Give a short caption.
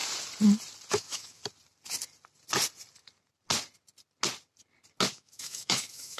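Hand-made knife with a steel blade cut from a plough disc chopping a green tree branch.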